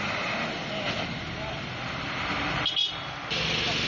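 Water-tanker truck engine running in the street, with indistinct voices in the background and a short sharp knock about three seconds in.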